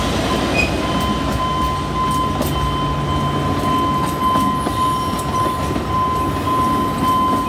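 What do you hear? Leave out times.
Alishan Forest Railway train, a diesel locomotive hauling passenger cars, rolling slowly past on narrow-gauge track with a steady rumble.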